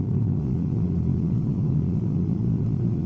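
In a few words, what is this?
turboprop aircraft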